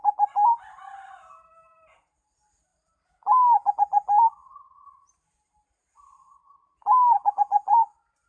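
Zebra dove (perkutut), a Bangkok–local crossbreed, cooing: three phrases about three and a half seconds apart, each a rising opening note followed by a quick run of short rolling coos. Fainter coos fill the gaps between phrases.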